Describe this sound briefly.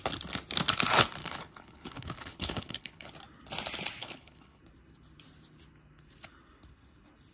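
Foil wrapper of a baseball card pack being torn open and crinkled.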